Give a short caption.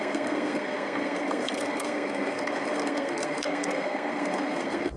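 Light metallic clicks and taps of hand tools, a screwdriver and a wrench, tightening the alternator wiring and the battery cable terminal, over a faint steady hum.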